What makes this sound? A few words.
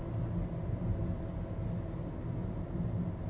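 rumble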